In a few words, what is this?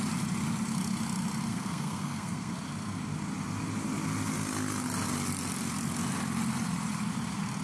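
go-kart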